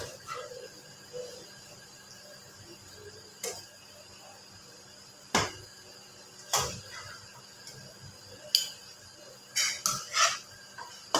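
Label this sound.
utensil on pan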